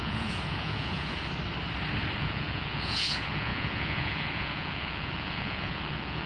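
Fire engines running steadily, a constant engine drone and rush. A short, sharp hiss about two and a half seconds in.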